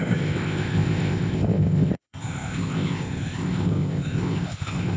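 Motorcycle engine running steadily under way, its low, fast pulsing heard from on the bike. The sound cuts out for a moment a little over two seconds in.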